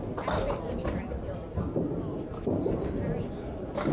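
Candlepin bowling-hall background: people talking and a steady low rumble of balls rolling on the wooden lanes, with a few sharp knocks.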